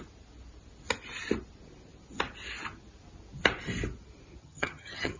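Kitchen knife slicing a log of soft cookie dough into pieces, the blade knocking faintly on the marble countertop with each cut: a series of light taps, about one every half second to second.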